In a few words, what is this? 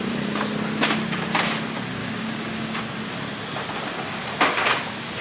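motor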